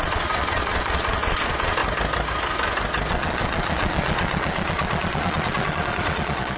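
Tractor engine running with a steady, rhythmic chug, fading out at the end.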